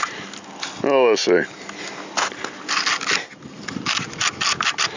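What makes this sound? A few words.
shotgun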